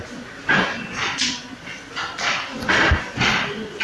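A dog in the background making several short, brief sounds, the loudest about three seconds in.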